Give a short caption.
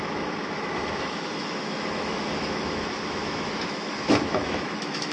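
Heavy-haul truck's diesel engine running steadily as the loaded low-loader trailer creeps forward.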